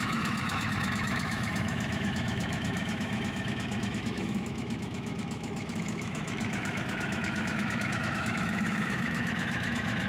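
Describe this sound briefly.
1966 Mercury Merc 39 single-cylinder two-stroke outboard running steadily in a test tub, easing off briefly and picking up again.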